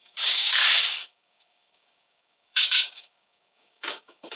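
Cordless electric screwdriver running for about a second as it backs a screw out of a laptop's plastic bottom case. A short double burst follows about three seconds in, then a few light clicks near the end.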